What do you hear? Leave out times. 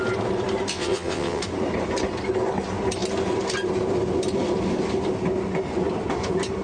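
Running sound of a JR 115 series 3000 electric train, recorded beside the coupler: the coupler rattles and knocks constantly over steady rail noise.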